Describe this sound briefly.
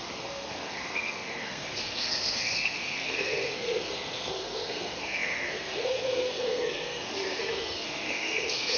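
Natural ambience of birds calling.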